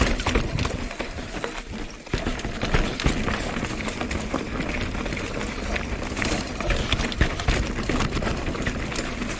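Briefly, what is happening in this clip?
Mountain bike riding down a rocky trail: the tyres crunch and knock over stones while the bike rattles and clicks over the bumps, over a constant low rumble.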